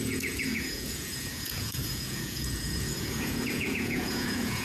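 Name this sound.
bird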